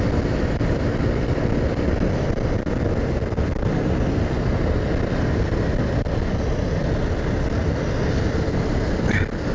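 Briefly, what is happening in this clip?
Motorcycle riding at road speed: a steady rush of wind on the microphone over the running engine.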